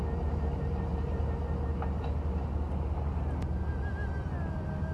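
Steady low engine rumble of a trap-fishing boat passing close to the breakwater.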